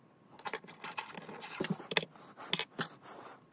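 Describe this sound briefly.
LEGO bricks being handled and fitted together: scattered sharp plastic clicks and scrapes, with quiet gaps between them.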